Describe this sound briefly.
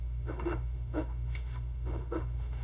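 Pilot Juice gel pen writing numbers on lined spiral-notebook paper: faint, irregular scratches and taps of the pen strokes, over a steady low hum.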